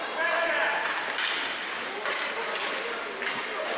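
Indoor ice hockey rink sound: faint voices calling out across the arena in the first second, over a steady hall haze, with a few sharp knocks of sticks and puck on the ice.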